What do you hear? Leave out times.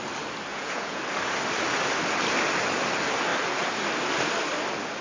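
Sea surf washing onto a beach.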